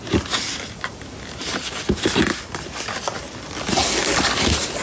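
A small cardboard product carton and its packaging being handled and turned over: scattered light taps and crinkling rustles, busier near the end.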